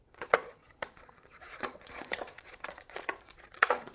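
Clear plastic SSD packaging being handled and opened by hand: light crinkling and rustling with scattered sharp plastic clicks, the loudest about half a second in and another near the end.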